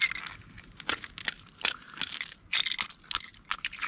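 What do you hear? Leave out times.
Cooked lobster shell cracking and snapping as it is broken apart by hand: an irregular run of sharp cracks with bits of crunching in between.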